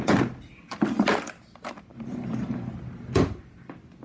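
A few sharp knocks and thuds of household objects being handled and moved about while searching for a screwdriver, the loudest a quick cluster about a second in and another single knock near the end, with softer rustling between.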